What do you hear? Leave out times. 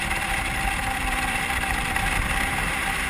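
Polaris RZR XP 1000 side-by-side's twin-cylinder engine under throttle on sand, heard from inside the open cab with wind noise.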